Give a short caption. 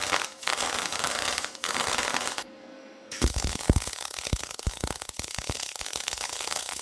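MIG welding arc crackling and spitting in three runs.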